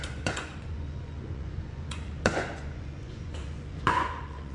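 Pickleball paddles striking a hard plastic pickleball in a doubles rally: the serve at the start, then loud pocks about two and a half and four seconds in, each ringing briefly in the hall, over a steady low hum.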